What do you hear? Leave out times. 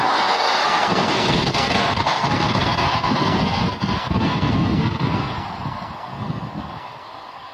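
Class 158 diesel multiple unit passing close.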